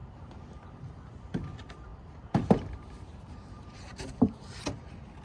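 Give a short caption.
Irregular wooden knocks and thumps from boots and hands on roof-truss lumber as a worker climbs across it.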